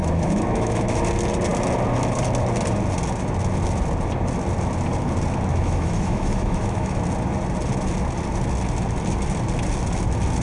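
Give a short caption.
Inside the cabin of a Fiat Toro 2.0 diesel pickup on the move: steady low engine hum from the automatic diesel under way, over tyre hiss on a wet road.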